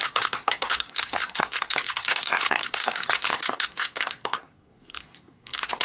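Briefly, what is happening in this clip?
Close-miked crinkling, tapping and clicking of plastic cosmetic cases and packaging being handled.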